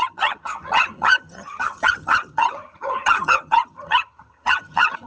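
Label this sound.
dog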